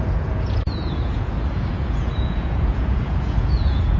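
Outdoor ambience: a low, rumbling noise with a few short, high, falling bird chirps.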